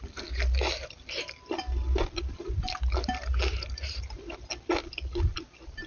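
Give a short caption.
Close-up chewing of nasi tiwul (steamed cassava rice) with sambal, eaten by hand: steady mouth sounds with many small wet clicks and crunches.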